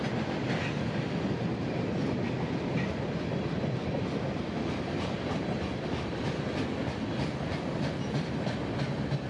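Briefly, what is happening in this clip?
Mixed freight train of tank cars, boxcars and hoppers rolling past steadily, its wheels clicking over rail joints.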